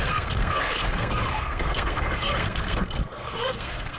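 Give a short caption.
Traxxas E-Revo VXL brushless electric RC truck driving, heard from a camera mounted on the truck: motor and drivetrain whine with rushing tyre and ground noise, surging up and down with the throttle.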